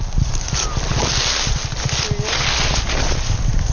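Footsteps crunching and shuffling through dry leaf litter, irregular, with the loudest crunches about one and a half seconds in, over a steady low rumble.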